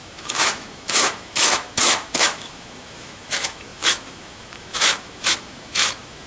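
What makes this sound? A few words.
hand carders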